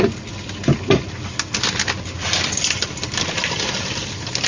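Plastic instant-ramen packet crinkling and rustling as it is handled and shaken, with a few sharp knocks about half a second in.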